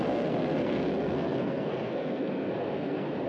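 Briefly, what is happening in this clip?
Jet airliner landing: a loud, steady rush of engine and air noise.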